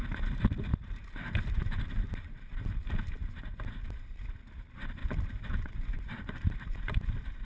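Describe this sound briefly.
Mountain bike riding fast down a gravel trail: wind rushing over the microphone, tyre noise on loose ground and the bike rattling, with many sharp knocks over bumps.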